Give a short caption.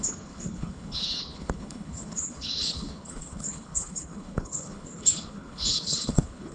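Small songbirds calling in woodland.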